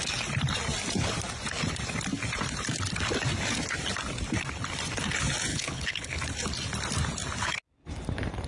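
A troop of macaques scrabbling over small plastic jelly cups: a dense, irregular run of plastic crackles and clicks, with the animals' short grunts mixed in. The sound breaks off for a moment near the end.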